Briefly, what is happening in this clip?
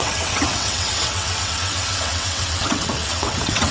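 Lipstick-cap three-part assembly machine running: a steady low hum and hiss with frequent light, irregular clicks and knocks from its moving parts and pneumatic cylinders.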